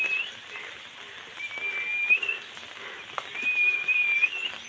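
A high whistled note, held about a second and ending in a short upward flick, repeated three times about two seconds apart.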